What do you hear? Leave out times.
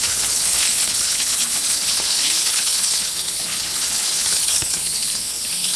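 Handheld electric disinfectant sprayer misting the boxes, a steady hiss.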